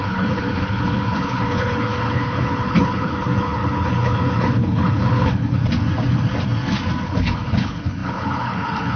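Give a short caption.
Miniature ride-on train running along its track: a rumble from the wheels on the rails under a steady motor whine. The whine cuts out and comes back a few times and shifts a little in pitch as the speed changes.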